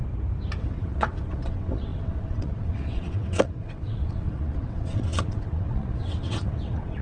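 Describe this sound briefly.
Knife chopping a carrot on a round wooden chopping board.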